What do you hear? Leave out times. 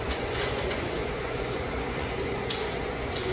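Steady hum of laundromat machines running, with a few light clicks.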